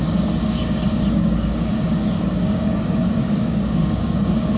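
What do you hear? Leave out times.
JCB 3DX backhoe loader's diesel engine running steadily under load while the hydraulic backhoe arm digs and swings soil into a dump truck, with a few faint knocks along the way.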